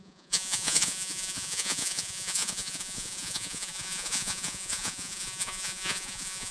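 Two steaks sizzling on a stainless-steel grill grate over glowing coals, with dense, steady crackling from the fire beneath; it starts suddenly about half a second in.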